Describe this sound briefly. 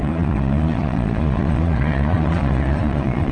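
Steady low rumble of airport jet aircraft noise heard from inside the terminal, muffled by the window glass.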